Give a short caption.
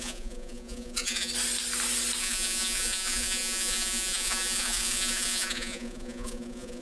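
Aerosol spray paint can spraying onto a canvas in two long hissing bursts, with a short burst between them. Before and after, crumpled plastic crinkles as it is pressed and dabbed on the wet paint to blot it. A steady low hum runs underneath.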